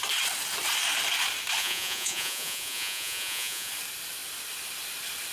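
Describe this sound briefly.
Dried squid (surume) being torn into strips by hand.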